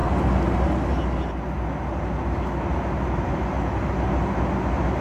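Boeing 737 MAX 8 cabin noise in cruise, heard at a window seat beside the wing and its CFM LEAP-1B engine: a steady, loud low drone of airflow and engine. The upper hiss dulls slightly about one and a half seconds in.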